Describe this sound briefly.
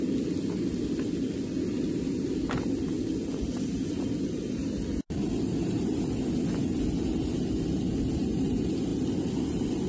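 Food sizzling on a Coleman camp grill with the burner going.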